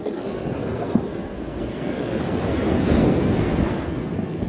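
Ocean surf washing in, with a breaking wave swelling to its loudest about three seconds in. Wind rushes over the microphone.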